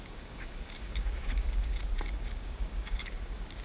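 Low wind rumble on the microphone that swells about a second in, with scattered faint clicks and ticks.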